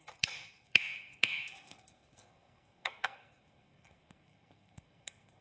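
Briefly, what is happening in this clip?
Irregular clicking and light metallic rattling of a wire bird cage, its bars knocked and shaken in uneven clusters.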